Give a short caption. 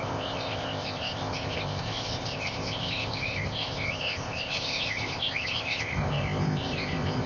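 Many songbirds chirping and singing at once over a steady background hiss, with a low hum underneath that shifts pitch now and then.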